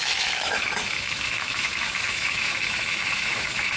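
Chicken thighs sizzling steadily as they sear in olive oil in a pot on a canister gas camp stove, with a light clink of the pot lid being set on about half a second in.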